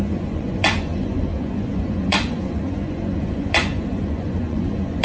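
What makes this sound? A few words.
metronome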